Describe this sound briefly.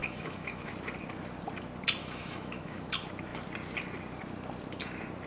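Close-miked chewing and mouth smacking of mouthfuls of rice mixed with spicy marinated crab, with many sharp clicks throughout.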